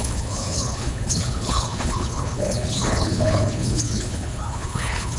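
Chickens clucking now and then, over a steady low rumble.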